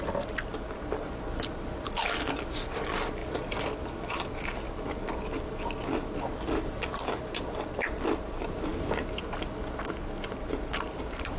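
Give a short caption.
Close-up chewing of a bite of crunchy Korean-style corn dog with a coating of panko crumbs and fry chunks: a run of soft crunches and mouth clicks.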